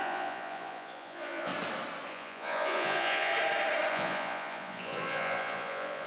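Futsal play on a wooden indoor court: sneakers squeaking, the ball being kicked and players calling out, echoing in a large hall, loudest about three seconds in.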